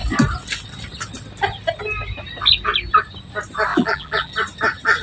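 Domestic poultry giving many short calls in quick succession, faint and irregular.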